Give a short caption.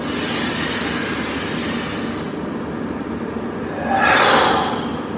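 A man breathing deeply.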